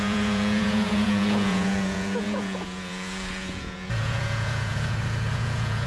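Snowmobile engine running at steady high revs for about four seconds, its pitch sagging slightly near the end, then an abrupt switch to a snowmobile idling close by with a lower, steady note.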